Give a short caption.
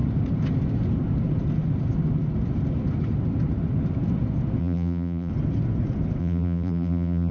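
Steady low rumble inside the cabin of an Airbus A340-300, the even drone of the airliner heard from a passenger seat.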